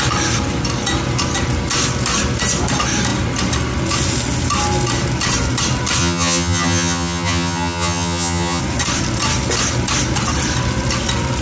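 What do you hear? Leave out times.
Steel teppanyaki spatulas clacking and scraping on the hot steel griddle as they chop and turn garlic slices frying in fat, with a steady sizzle underneath. The sharp spatula clicks come in quick irregular runs.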